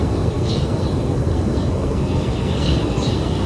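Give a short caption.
Small songbirds twittering in quick high chirps, in two spells, over a steady low outdoor rumble.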